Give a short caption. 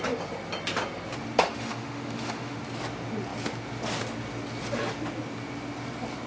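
Knife cutting through a crisp deep-fried breaded cutlet on a plastic cutting board: short crunching cuts and sharp knocks of the blade on the board, over a steady kitchen hum.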